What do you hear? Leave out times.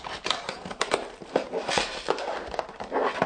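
Wrapping paper crinkling and rustling as it is pulled out of a small cardboard box.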